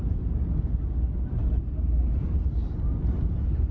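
Airliner cabin during the landing roll, with the ground spoilers up: a loud, steady low rumble of the engines and of the wheels on the runway as the plane slows.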